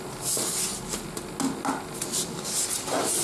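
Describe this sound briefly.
Rolled tubes of office paper handled and rolled on a wooden tabletop: intermittent soft paper rustling and rubbing.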